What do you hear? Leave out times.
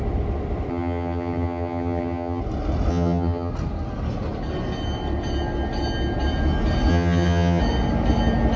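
CN diesel locomotive running at low speed with a train of tank cars.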